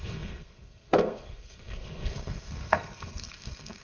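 Wooden spatula stirring sliced onion in a nonstick pan, knocking sharply against the pan twice, loudly about a second in and more lightly near three seconds.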